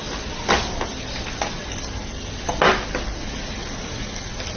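Hands working seasoning into whole fish in a thin plastic tray: quiet rubbing and handling, with two sharp clicks of the tray, one a little under a second in and one near three seconds.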